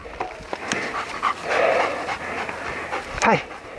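A dog panting hard from running on the leash.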